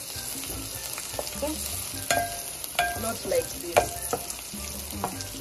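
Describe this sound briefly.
Sliced red onions sizzling as they fry in an aluminium pot, stirred with a wooden spoon.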